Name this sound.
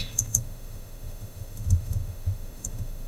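clicks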